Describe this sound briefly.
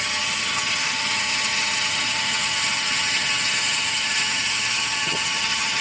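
Battery-powered cartridge dispenser's electric motor and gear drive running steadily, pushing a bead of two-part polyurea joint filler out through the static mixing nozzle. It makes an even whir with one constant pitch and does not let up.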